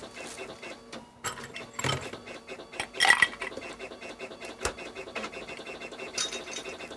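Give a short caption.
Rapid, even mechanical ticking, like a small machine running.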